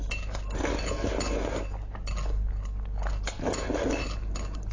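Chopsticks clicking and scraping against a bowl of spicy noodles, with short slurps of noodles about half a second in and again near the end.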